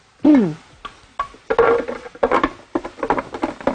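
Cookware and utensils clattering: a run of knocks and clinks, with a short falling squeak about half a second in.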